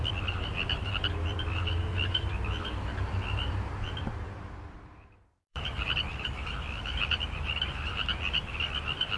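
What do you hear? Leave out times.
Chorus of frogs calling, a dense pulsing trill over a low rumble.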